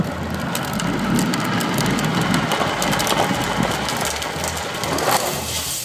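Wheels of a Radio Flyer big-wheel trike rolling and skidding over asphalt: a steady gritty scraping full of fine crackles.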